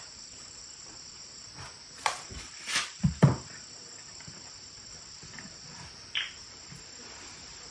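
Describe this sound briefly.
Steady high-pitched insect chirring, with scattered knocks and clatters of things being handled.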